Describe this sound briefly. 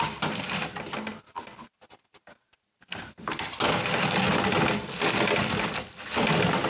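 Hand-cranked rotary drum grater grinding walnuts and dried dates, the nuts crunching and rasping against the steel cutting drum. It comes in short bursts of cranking with pauses.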